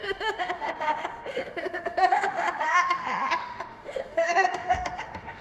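A person laughing in short, broken-up fits, with some voice mixed in.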